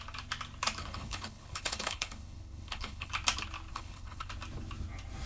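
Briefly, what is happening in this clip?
Typing on a Motospeed CK61 60% mechanical keyboard with Otemu red linear switches.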